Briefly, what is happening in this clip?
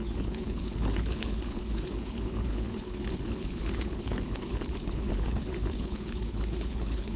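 Wind buffeting the microphone as a steady low rumble while riding a bicycle on a gravel road, with frequent crackles of the tyres over loose stones.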